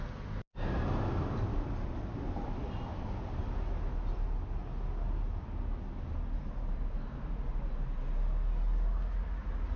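Steady, loud rumbling background noise with no clear voices or tune, heaviest in the deep range; it cuts out abruptly for a moment just after the start and again near the end.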